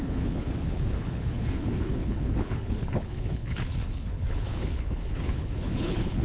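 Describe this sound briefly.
Wind buffeting the microphone while riding down a groomed ski run, with the hiss of sliding over packed snow swelling and easing through the turns.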